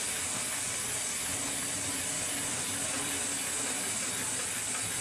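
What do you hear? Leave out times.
Automatic industrial sewing machine running continuously as it stitches through a thick stack of cotton buffing-wheel cloth: a steady, even running noise with a strong hiss.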